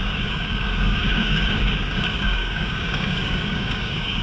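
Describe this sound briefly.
KTM 300 EXC two-stroke single-cylinder dirt bike engine running steadily as the bike is ridden.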